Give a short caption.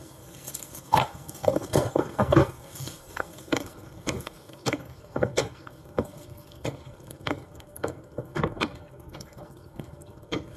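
Kitchen clatter: irregular knocks and clinks of utensils against pans and cookware, spaced out with quiet stretches between.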